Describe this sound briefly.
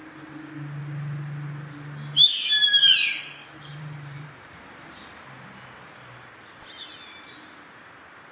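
Yellow-headed caracara calling.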